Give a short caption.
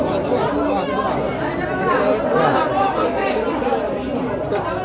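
Several voices talking over one another in a cluster of people, indistinct overlapping speech.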